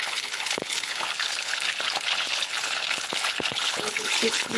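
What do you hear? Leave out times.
Spring rolls frying in oil over low heat: a steady sizzle with many sharp crackles.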